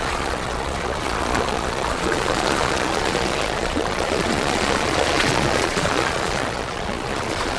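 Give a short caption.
Steady rushing noise of flowing water, like a stream, gently rising and easing in loudness.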